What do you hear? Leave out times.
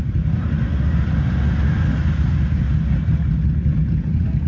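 Can-Am ATV engine running steadily as a low, even drone while the quad is stuck nose-up in a deep mud hole and the rider works it to get it free.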